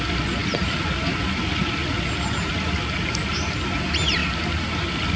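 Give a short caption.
Steady low outdoor background rumble, of the kind distant road traffic makes.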